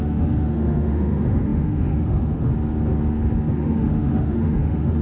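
Small metal fishing boat under way: its motor runs at a steady pitch over a loud rush of water and wind.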